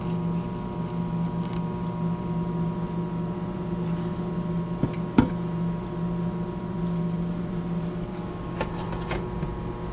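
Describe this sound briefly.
A steady machine hum with a few sharp clicks and knocks.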